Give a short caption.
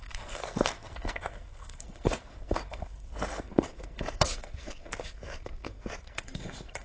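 Close-miked eating sounds: crisp crunching bites into a lettuce-wrapped mouthful of food and wet chewing, full of sharp irregular clicks and lip smacks.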